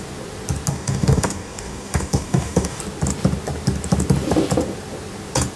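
Typing on a laptop keyboard: a faint run of irregular key clicks, with one sharper, louder click near the end.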